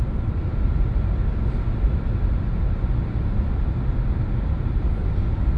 ZhongAn Park, Taipei City - Noise
Environmental Noise, Night in the park
Please turn up the volume a little
Binaural recordings, Sony PCM D100 + Soundman OKM II
28 February, 19:18